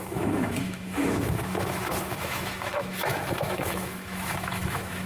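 Irregular footsteps and light knocks and clicks of things being handled, over a steady low hum.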